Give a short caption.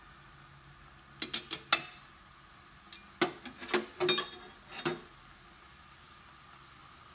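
Metal utensil knocking and scraping against a cooking pot while stirring fish in boiling broth.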